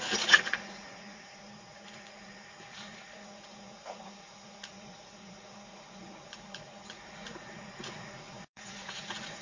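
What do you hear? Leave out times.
Hands handling wires, a circuit board and small tools on a silicone work mat.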